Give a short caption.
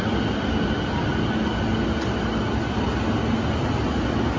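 Toei 10-300 series subway train pulling into an underground station and slowing to a stop, wheels rumbling on the rails.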